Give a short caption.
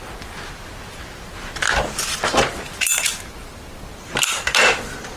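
Small metal jeweller's tools clinking and tapping on the bench.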